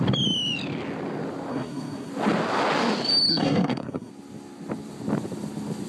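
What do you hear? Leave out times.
Wind buffeting the microphone on a moving speedboat, over the rush of the boat's motor and water.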